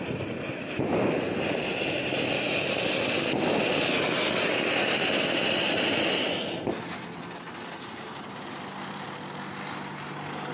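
Ground fountain firework (anar) hissing as it sprays sparks, with sharp pops about half a second and a second in. The hiss swells, then drops with a crack about six and a half seconds in, and a fainter hiss goes on.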